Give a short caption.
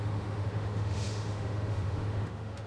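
A steady, loud low mechanical rumble with a strong hum.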